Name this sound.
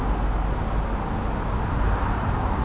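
traffic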